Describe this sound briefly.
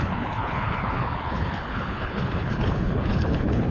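Wind buffeting the microphone of a GoPro on a moving bicycle, over a steady rumble of tyres on the road.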